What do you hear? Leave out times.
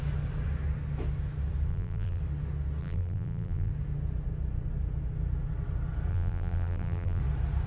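Double-decker bus running along the road.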